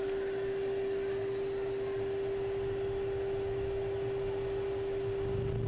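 1000-watt vacuum cleaner running as a blower, forcing air into a steel-drum garden-waste furnace, with a steady high motor whine. Near the end a low rumble builds as the fire under forced draught flares up.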